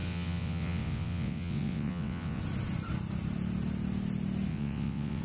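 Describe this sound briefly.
Many small motor scooter engines running together in a slow-moving convoy, a dense steady drone whose pitch rises and falls as riders throttle up and ease off.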